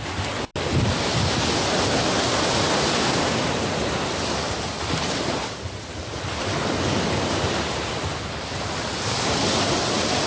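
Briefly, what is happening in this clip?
Small waves breaking and washing up a sandy beach.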